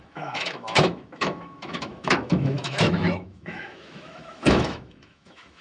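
Old pickup truck's metal tailgate being bumped and pulled to free its sticky latch: a run of knocks and clanks, then one loud bang about three-quarters of the way through as it comes open.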